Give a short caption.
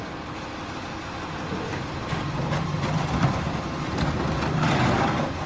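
Heil rear-loader garbage truck idling while recycling carts are tipped into its hopper.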